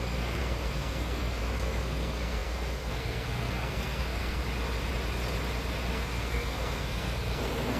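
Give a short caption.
Fishing boat's engine running steadily under way, a constant low drone, with a few faint clicks of a ladle against a pot.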